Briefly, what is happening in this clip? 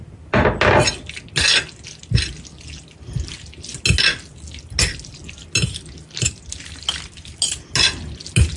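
Metal fork and spoon clinking and scraping against an oval ceramic plate while tossing fettuccine, working butter, grated cheese and pasta water into a creamy sauce.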